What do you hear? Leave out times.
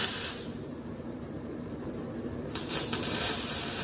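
MIG welder welding steel roll-cage door bars.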